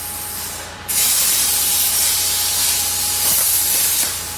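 CNC plasma cutter torch cutting 14-gauge sheet at 45 amps: a loud steady hiss of the arc and air that starts abruptly about a second in, over a steady low hum. The torch is running at about 134–135 arc volts, close to its 130-volt preset.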